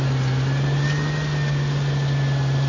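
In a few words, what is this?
car engine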